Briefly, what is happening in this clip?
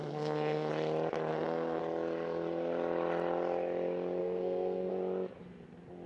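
Rally cars driven hard on a gravel stage, one after another in short cuts: engines held at high revs.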